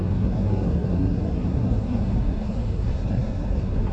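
Honda CBR sport motorcycle engine running at a steady cruise, a continuous drone, with wind rushing over the rider's microphone.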